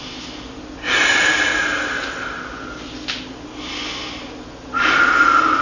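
A person breathing deeply: two long, loud exhalations, one about a second in and one near the end, with a quieter inhale between them.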